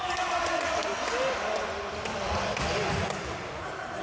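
Futsal ball knocking sharply and repeatedly on a wooden sports-hall floor, under a steady wash of children's and spectators' voices in the hall.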